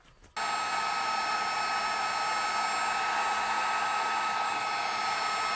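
Electric heat gun switched on about half a second in, its fan blowing steadily with a constant high whine as it shrinks heat-shrink tubing over a crimped copper cable lug.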